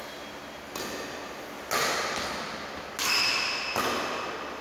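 Badminton rackets hitting a shuttlecock in a fast doubles rally: about four sharp hits, each echoing in the hall, with a short high ring after the third.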